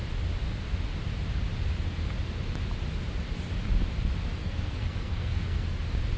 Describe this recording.
within the grouse mountain forest, sitting on an old tree, listening to the silence, soundmap international, social ambiences/ listen to the people - in & outdoor nearfield recordings